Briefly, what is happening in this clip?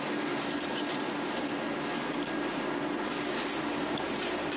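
Keys clicking irregularly on a wireless Bluetooth keyboard as text is typed, over a steady background hum.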